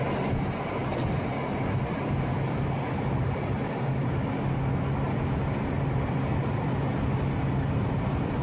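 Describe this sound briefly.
Car driving at steady highway speed, heard from inside the cabin: a constant engine drone under road and wind noise.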